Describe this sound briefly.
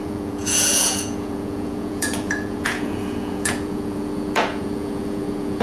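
Metal clinks and knocks of hand tools and motorcycle front-fork parts being handled.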